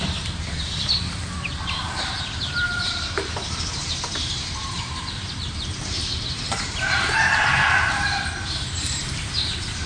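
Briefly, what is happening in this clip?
Young chickens calling: a scatter of short peeps and cheeps.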